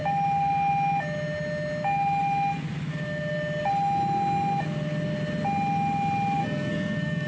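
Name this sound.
crossing alarm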